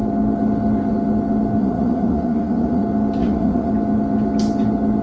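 Steady low electrical hum of a quiet room, with two faint light ticks about three and a half and four and a half seconds in.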